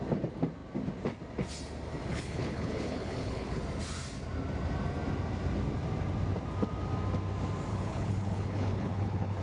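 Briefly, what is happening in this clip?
Class 67 diesel locomotive (EMD V12 two-stroke engine) running at speed alongside the coach, with a steady engine drone, rushing air and wheel noise on the rails.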